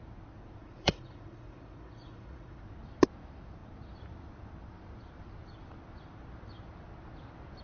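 Air rifle firing twice, about two seconds apart: two sharp, very short cracks, the second louder with a brief ring. Faint high chirps repeat about twice a second underneath.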